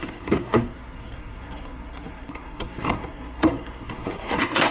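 A mini helmet box being handled and opened: a handful of short knocks and rustles, the loudest about three and a half seconds in and near the end.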